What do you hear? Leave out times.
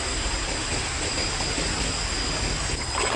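Shallow stream water trickling over stones, with crickets chirping steadily in two high tones.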